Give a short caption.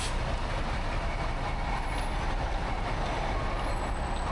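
Steady, loud road traffic on a busy city avenue: trucks, buses and cars running past.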